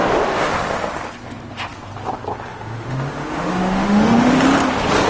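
Dodge Charger police car's engine revving as it is driven hard on loose gravel, with a rush of tyre noise at the start. The engine drops away for a couple of seconds, then revs up again, rising in pitch, near the end.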